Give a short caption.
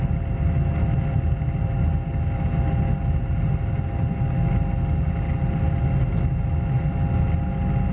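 Pesa Dart (ED161) electric multiple unit running at steady speed, heard from inside a passenger car. There is a loud, even rumble of wheels on track, and over it the steady whine of the traction inverters and motors in several held tones.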